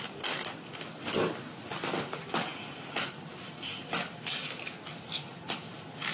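Pokémon trading card booster pack being handled: faint, scattered rustles and crinkles of the foil wrapper and the cards as they are slid out and sorted.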